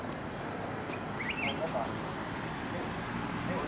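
Steady high-pitched insect chorus, with faint distant voices and a few short high chirps about one and a half seconds in.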